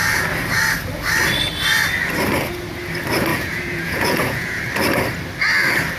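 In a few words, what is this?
bird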